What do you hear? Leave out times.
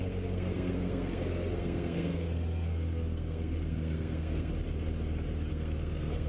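Inside the cockpit of a 1969 Citabria 7ECA, its 115 hp four-cylinder engine and propeller make a loud, steady drone over rushing airflow. The engine note shifts a little in pitch as power and attitude change through the aerobatic manoeuvres.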